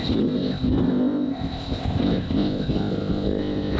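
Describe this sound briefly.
Off-road dirt bike engine running and revving up and down, the pitch rising and falling as the throttle is worked.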